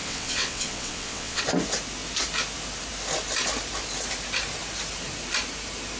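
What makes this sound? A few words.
clock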